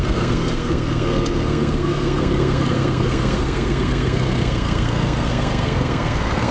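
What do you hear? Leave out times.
Small scooter engine running under way, with wind and road noise on the microphone.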